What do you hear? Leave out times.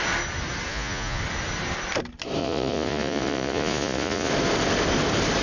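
Dyson V7 Animal cordless vacuum cleaner running steadily with a high motor whine.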